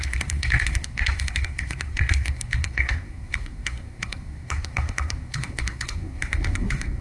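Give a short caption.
Typing on a Keychron Q1 gasket-mounted mechanical keyboard with Gateron Phantom Brown tactile switches and double-shot ABS keycaps: a steady stream of soft keystrokes, very quiet thanks to the sound-dampening material.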